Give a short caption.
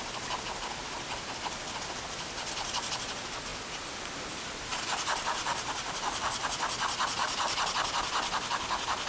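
Pencil tip scratching and rubbing on paper in quick, rhythmic back-and-forth strokes while shading a dark area.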